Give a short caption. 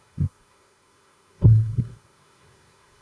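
Low, dull thumps and bumps of a handheld microphone being handled, a few scattered through.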